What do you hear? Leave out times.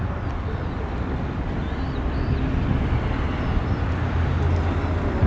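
Four Rolls-Royce Trent 500 jet engines of an Airbus A340-500 at takeoff power during the takeoff roll.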